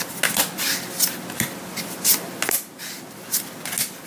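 Magic: The Gathering trading cards being flipped through by hand, each stiff card slid off the front of the stack and tucked to the back, making sharp clicks and snaps at irregular intervals, roughly one or two a second.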